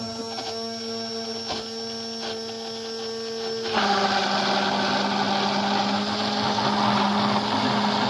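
Electric stick blender running at the bottom of a tall beaker of oil, egg, mustard and garlic, whipping it into mayonnaise. About three and a half seconds in, its pitch drops a little and it grows louder and noisier as the mixture catches and thickens into an emulsion.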